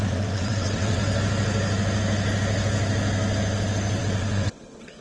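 Warco WMT 300 lathe-mill running with a steady hum while a twist drill in the tailstock chuck feeds into the spinning bar, drilling a hole down its centre. The sound cuts off suddenly near the end.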